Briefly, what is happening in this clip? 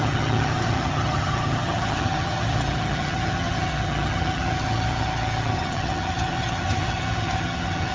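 Engine of a remote-controlled tracked flail mower running steadily while its flail head cuts through brush.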